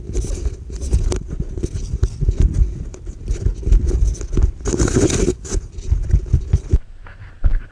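Scraping and sharp knocking right against a GoPro Hero 3 after a snowboarding crash, as snow and clothing rub the camera while the rider moves about; the longest burst of scraping comes about four and a half seconds in, and it goes much quieter for the last couple of seconds.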